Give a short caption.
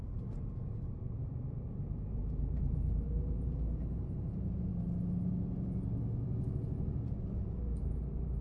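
Diesel engine of a Solaris Urbino 12 city bus running with a steady low rumble.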